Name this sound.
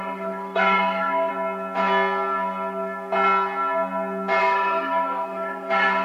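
bell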